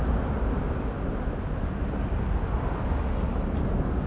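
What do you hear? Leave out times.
Busy city street: steady road traffic running past, with indistinct voices of passers-by mixed in.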